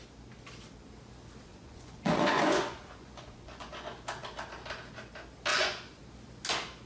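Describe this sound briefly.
Small clicks and taps of objects being handled at a bathroom counter.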